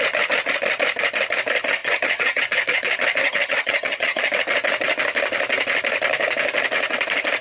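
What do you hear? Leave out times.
Wire balloon whisk beating a thick mixture of instant coffee, sugar and hot water in a plastic bowl by hand, swished quickly back and forth to whip it into dalgona coffee foam: a rapid, even run of strokes.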